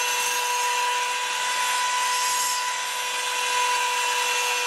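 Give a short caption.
Belt sander, clamped upside down in a vise, running at a steady whine while a scythe blade is ground against its sanding belt to set the blade's primary edge.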